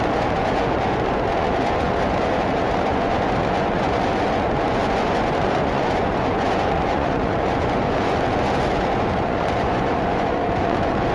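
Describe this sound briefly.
Motorcycle riding at highway speed: the engine runs at a steady pitch under a dense rush of wind and road noise. The sound is loud and even, with no changes.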